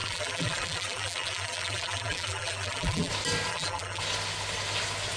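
Okra pieces being stirred with a ladle in a pot of water: soft swishing over a steady hiss, with a few light knocks of the ladle against the pot. The sharpest is a brief ringing clink about two-thirds of the way through.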